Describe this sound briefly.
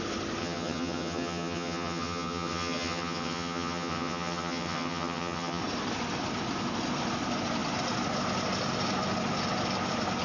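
AM mini combine thresher running steadily while threshing mung bean, powered by a Massey Ferguson 241 DI tractor: a dense, even mechanical rattle and roar with a steady high whine and a low engine hum underneath.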